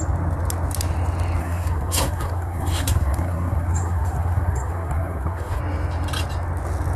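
Small dry twigs snapped by hand and fed into a small folding wood-burning camp stove: a few sharp, scattered cracks over a low steady rumble.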